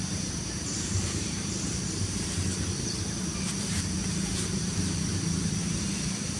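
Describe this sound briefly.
Steady high-pitched insect drone, with a low hum underneath and a few faint ticks.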